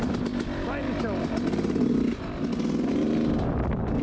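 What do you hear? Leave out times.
Yamaha YZ250X two-stroke dirt bike engine being ridden, revving up and down over and over with its pitch rising and falling through the gears.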